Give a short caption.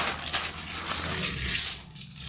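A thin plastic bag crinkling as it is handled.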